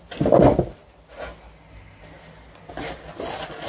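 Cardboard box and toy packaging being handled and rustled as a dog noses into the box, with one brief loud bump about half a second in and a longer stretch of rustling near the end.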